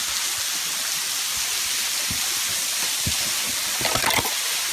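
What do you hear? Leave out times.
Steady hiss of the Keown Falls waterfall, growing louder as the falls draw nearer, with faint footsteps on the trail.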